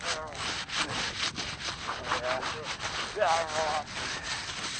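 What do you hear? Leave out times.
Rough scraping and crunching in wet, slushy snow, in many short irregular strokes, as a loaded sled is worked at by hand.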